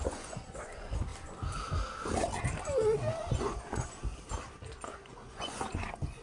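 Two dogs play-wrestling at close range: scuffling and knocks, with a few short, wavering high whines around the middle.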